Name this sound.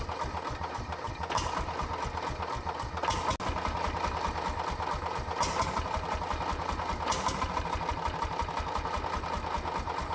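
tractor engine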